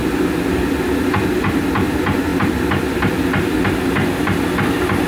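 Even mechanical ticking, about three clicks a second, starting a little over a second in: a stepper-driven CNC machine axis jogging slowly.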